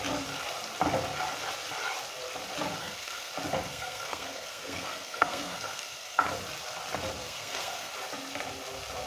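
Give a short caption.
Sausage and vegetables sizzling in oil in a frying pan over a gas flame while a wooden spoon stirs and scrapes through them.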